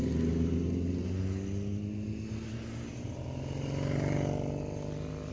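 Motorcycle engines as several bikes ride past one after another, their pitch gliding as they go by; the sound swells as one passes close about four seconds in, then fades.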